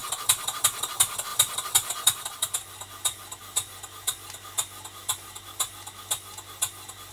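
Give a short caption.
Stuart 5A single-cylinder model steam engine running on compressed air fed from a hand-held air blow gun.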